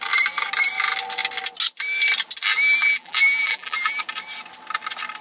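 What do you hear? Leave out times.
Dense, rapid clicking and clinking of metal and plastic parts as a flat-screen TV is taken apart.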